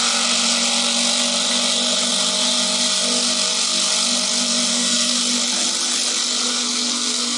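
Two cordless impact drivers, a HART and a RYOBI 3-speed, hammering steadily as they drive fasteners into a wooden board. The RYOBI is running in its speed 2 setting.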